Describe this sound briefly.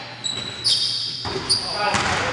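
Basketball game in a gym: a basketball bouncing on the hardwood floor, sneakers squeaking and players calling out, echoing in the hall.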